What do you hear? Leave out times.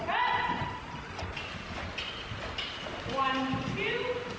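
Horse cantering on a sand arena, its hoofbeats a soft, uneven drumming, with a voice calling out a few short times.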